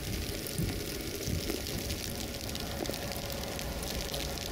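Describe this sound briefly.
Outdoor ambience: a gusty low rumble of wind on the microphone with faint, irregular crackling and ticking over it.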